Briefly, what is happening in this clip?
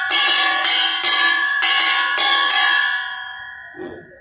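A stainless-steel plate struck with a metal rod as a makeshift school bell, clanging and ringing.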